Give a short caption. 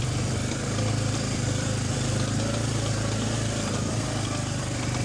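Arctic Cat 400 4x4 ATV's single-cylinder four-stroke engine running steadily as the quad crawls along in low range.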